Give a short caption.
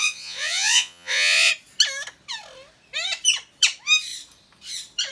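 Alexandrine parakeets calling in a rapid run of loud squawks and screeches: many short calls that rise in pitch, and a few longer harsh ones.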